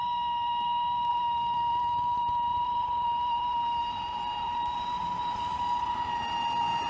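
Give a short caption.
Freight locomotive horn sounded as a driver's greeting.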